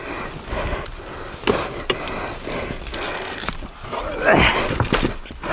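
A person breathing heavily and panting with effort, with two louder grunting breaths about two-thirds of the way through. Scattered sharp knocks and clacks run throughout.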